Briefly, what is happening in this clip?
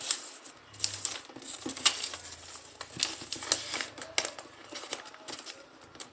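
A sheet of paper being folded and creased by hand into a paper airplane: irregular crisp rustling and crinkling, with short sharp clicks as the creases are pressed down.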